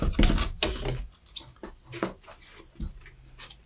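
Cardboard and a cardboard tube being handled and moved: rustling, scraping and light knocks, busiest in the first second, then a few scattered clicks.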